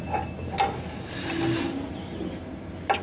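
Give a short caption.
A handful of sharp metallic clicks and clinks as hand tools touch the aluminium bed and printer frame while the bed standoffs are adjusted.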